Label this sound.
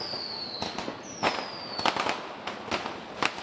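fireworks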